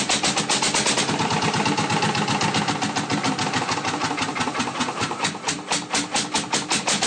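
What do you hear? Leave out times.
Lanz Bulldog tractor's horizontal single-cylinder two-stroke hot-bulb engine running at low speed, a steady rapid chugging of evenly spaced firing beats.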